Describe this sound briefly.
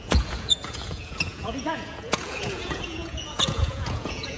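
Badminton rally.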